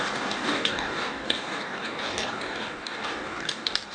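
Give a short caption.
Thin foil candy wrapper crinkling and crackling as it is peeled off a small chocolate wafer bar.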